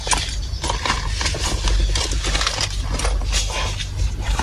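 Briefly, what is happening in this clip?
Handling of a nylon shoulder bag: irregular fabric rustling and small clicks from the strap's metal clips and buckle as the strap is adjusted and the bag set down, over a low steady hum.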